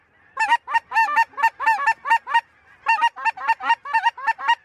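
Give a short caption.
A dense chorus of snow geese calling, many birds yelping over one another almost without a break. A brief rush of noise comes first.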